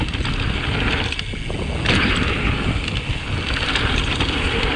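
Wind buffeting the microphone of a mountain bike's handlebar camera while riding downhill, over a steady noise of knobby tyres rolling on a dirt trail.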